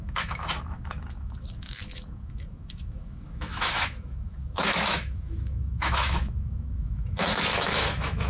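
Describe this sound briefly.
Metal hardware clinking and clattering in a dozen or so irregular knocks and short rattles, over a steady low rumble.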